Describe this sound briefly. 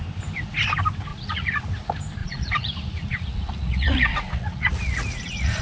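Four-week-old meat chickens peeping and clucking in short, scattered calls, with a few knocks.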